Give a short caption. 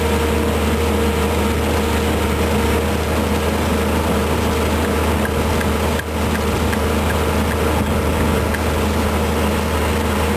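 Volvo EC210B excavator's diesel engine running steadily close up, a constant low drone with a steady hum above it.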